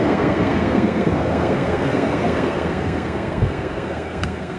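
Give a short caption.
GWR Hitachi Class 800/802 bi-mode train pulling out of the station under diesel power.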